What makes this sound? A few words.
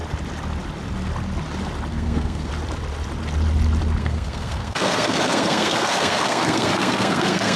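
outboard motor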